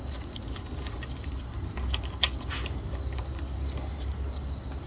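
A folding Allen key set ticking and rattling as it turns the handlebar clamp bolt on an e-bike's stem, with one sharper click about two and a half seconds in. A steady low hum runs underneath.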